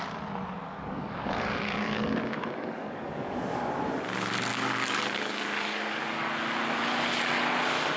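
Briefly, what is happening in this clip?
Race car engines pulling hard at high revs as the cars climb, with several gear changes heard as sudden drops in pitch.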